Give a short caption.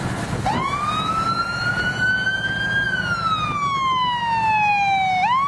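Emergency vehicle siren sounding over a steady engine hum. First come short rising whoops.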